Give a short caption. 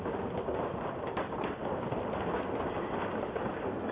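Motorcycle riding across a wooden-plank bridge: a steady, dense clatter of the planks knocking under the tyres, blended with the motorcycle's running noise.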